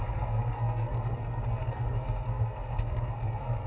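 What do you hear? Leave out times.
Bicycle riding along a paved path, heard through a handlebar-mounted GoPro Hero 4: a steady low rumble of wind and road vibration.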